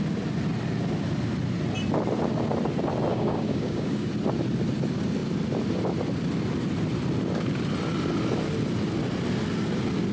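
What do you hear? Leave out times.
A large group of motorcycles riding slowly past, many engines running together in a steady mixed rumble.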